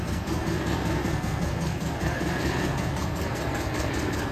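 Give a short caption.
English Electric 4SRKT four-cylinder diesel engine of a Class 450 'Thumper' DEMU running with a deep low throb.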